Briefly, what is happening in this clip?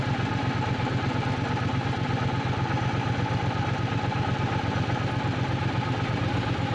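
Triumph Bonneville T120's parallel-twin engine running steadily at an even pitch, with no revving or gear changes.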